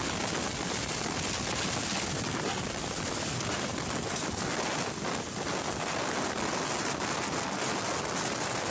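Strong wind blowing across the microphone while a tornado is filmed: a loud, steady rushing noise.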